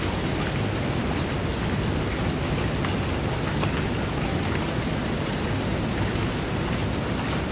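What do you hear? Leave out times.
Steady rain falling, an even hiss with a few sharper drop ticks.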